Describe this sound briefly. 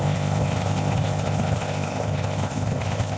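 Mud truck engine idling steadily, with a low, even rumble that holds at one pitch and level throughout.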